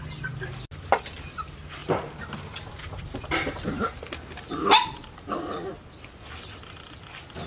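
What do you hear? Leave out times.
Kitchen knife slicing wedges off a peeled luffa gourd.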